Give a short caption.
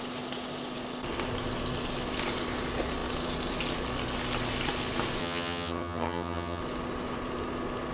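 Ground-beef Salisbury steak patties sizzling in hot oil in a frying pan, a steady frying hiss as the outsides are seared crisp.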